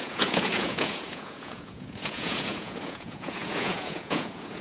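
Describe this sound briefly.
Nylon fabric of a Polar Bird pop-up cube tent rustling and flapping as it is pulled open, with a few sharp clicks.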